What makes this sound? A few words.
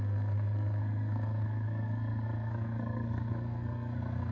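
motorcycle engine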